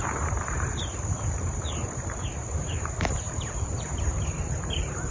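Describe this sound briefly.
A steady, high-pitched chorus of field insects trilling, with scattered short chirps over a low rumble.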